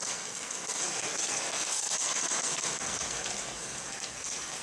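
Rain falling in a thunderstorm: a steady patter of drops with many sharp drip ticks, heaviest about one and a half seconds in.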